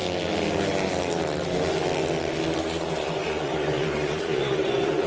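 Several sand-track racing motorcycles, 500 cc single-cylinder methanol engines, running at high revs together around the track, their overlapping engine notes forming a dense, steady drone whose pitches waver slightly.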